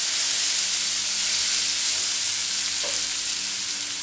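Shallots and garlic sizzling steadily in butter in a nonstick frying pan, stirred with a wooden spatula.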